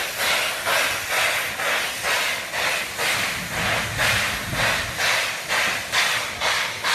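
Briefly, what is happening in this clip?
Narrow-gauge steam tank locomotive starting off.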